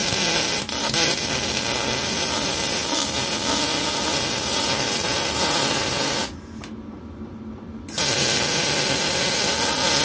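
Electric welding arc running on steel, a steady hissing crackle from a small welder on 110 volts. The arc breaks off about six and a half seconds in and strikes again a second and a half later.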